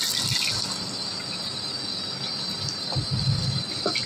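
Boiled chickpeas and their cooking water being poured into a pan of fried masala, the pour tailing off within the first second. After that there is only a faint steady hiss with a few light clicks.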